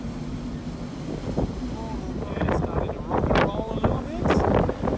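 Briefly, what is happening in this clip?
Wind buffeting the microphone on the open deck of a moving ferry, over the rush of its churning wake, with a steady low hum from the ship.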